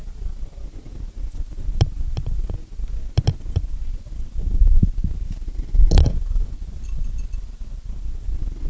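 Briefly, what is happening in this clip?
Scattered light clicks and knocks from painting tools being handled and set down.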